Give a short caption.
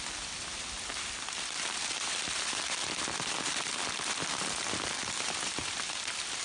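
Steady rain falling.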